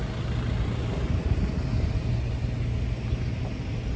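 Street ambience: a steady low rumble of road traffic, with wind on the microphone.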